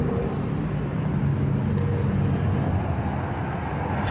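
A motor vehicle's engine running nearby, a steady low hum that eases off a little about a second in, over faint outdoor noise.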